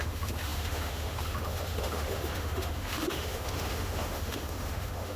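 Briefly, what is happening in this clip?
Small sea waves washing against shore rocks, an even hiss over a steady low rumble.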